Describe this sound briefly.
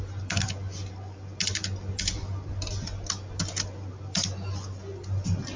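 Computer keyboard typing: irregular runs of sharp keystrokes, over a steady low hum.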